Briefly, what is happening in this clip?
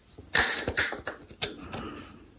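A thin metal tool scraping and tapping around the rocker arms and valve springs of an air-cooled VW engine's cylinder head, in old sludge: irregular sharp clicks and short scrapes with brief pauses between them.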